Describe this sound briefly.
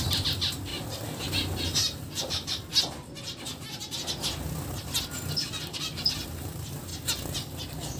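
A flock of zebra finches fluttering their wings as they jostle and take off, with short scattered calls.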